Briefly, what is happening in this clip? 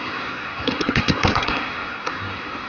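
Laptop keys and clicks tapped at irregular intervals.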